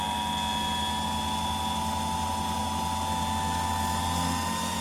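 Small electric motor of a watchmaker's lathe running steadily, belt-driving the headstock, with a low hum and a steady whine. It is still turning the wrong way even though its supply wires have been swapped.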